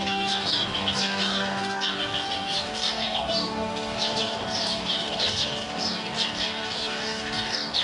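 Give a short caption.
Many small birds chirping continuously in a dense, rapid chatter.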